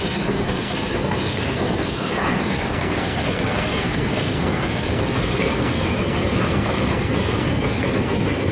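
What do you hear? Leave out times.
Shay geared steam locomotive venting steam with a hiss.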